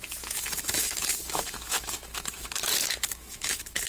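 Trading-card pack wrappers being handled and torn open: faint crinkling and rustling of paper and foil, with one louder rustle about three seconds in.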